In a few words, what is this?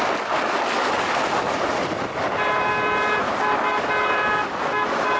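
horn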